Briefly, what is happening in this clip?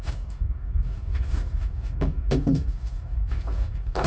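Handling noise from a foam-lined card box being opened.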